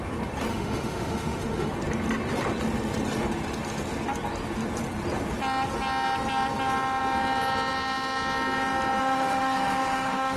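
Passenger train rolling along the rails with faint clicking over the rail joints. About five seconds in, its locomotive horn gives a few short toots and then a long, steady blast lasting about four seconds.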